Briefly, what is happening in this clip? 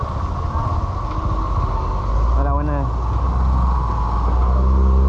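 Yamaha Libero 125's single-cylinder engine running steadily at low speed on a rough road.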